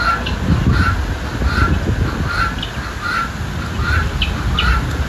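A bird calling over and over, a short call about every three-quarters of a second, over a low rustling noise.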